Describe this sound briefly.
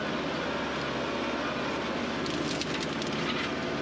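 Compact tractor engine running steadily while its front-end grapple drags brush and a stump, with several sharp cracks and snaps of wood breaking.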